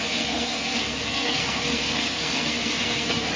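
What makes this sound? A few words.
running water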